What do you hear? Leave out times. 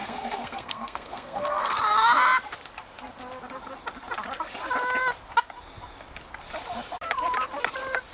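A flock of backyard hens clucking and calling while feeding.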